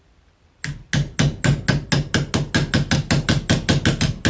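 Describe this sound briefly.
Hammer striking a curved sheet-steel section clamped in a bench vise to bend it into shape: a few separate blows.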